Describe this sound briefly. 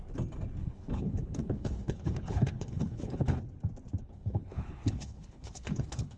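Irregular clicks, knocks and rustles from hands handling gear and a plastic bag on a fibreglass boat deck, heaviest in two clusters, over a low rumble of wind on the microphone.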